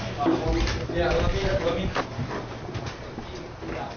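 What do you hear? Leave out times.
Handheld camera jostled while being carried at a walk: irregular low thumps and rustling of handling and footsteps, with voices in the background.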